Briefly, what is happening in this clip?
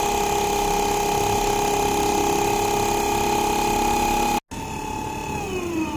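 Tullu universal motor (brushed AC/DC sewing-machine motor) running steadily on 56 V DC with a steady whine.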